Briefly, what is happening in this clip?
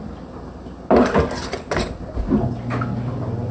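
Kitchen clatter of a metal ladle in an enamel stockpot and glass canning jars being filled and moved on the counter, with scattered knocks and clinks.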